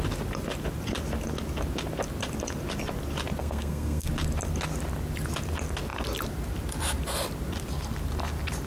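Close-miked chewing of a mouthful of Hershey's Sundae Pie, a creamy chocolate filling on a biscuit-like crust, with many small sharp clicks of the mouth and teeth.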